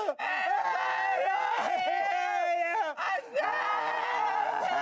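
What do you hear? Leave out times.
Two men yelling and wailing over each other, one in a loud sobbing cry. The strained cries run almost without a break.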